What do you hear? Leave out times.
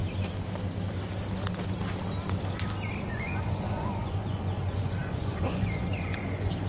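Outdoor ambience of small birds chirping and calling here and there over a low steady hum.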